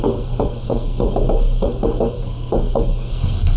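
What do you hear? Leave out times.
Stylus tapping and clicking on a touchscreen display while handwriting words.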